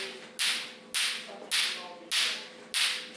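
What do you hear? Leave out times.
Clacker toy, two hard plastic balls on a string, knocking together in a steady rhythm.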